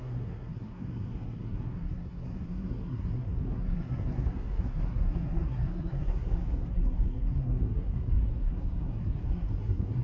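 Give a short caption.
Car engine and road noise heard from inside the cabin while driving.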